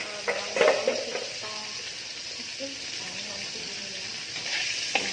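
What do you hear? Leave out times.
Tomato halves sizzling in hot oil in a wok, with a steady hiss. A metal slotted spatula clinks and scrapes against the pan every so often as they are turned.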